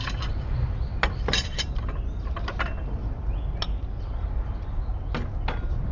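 Dishes and utensils being handled: a short noisy burst about a second long at the start, then scattered light clinks and knocks.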